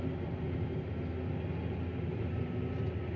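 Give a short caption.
Claas Arion 650 tractor's six-cylinder diesel engine running steadily under load, heard from inside the cab as it rolls the silage clamp, its pitch wavering slightly.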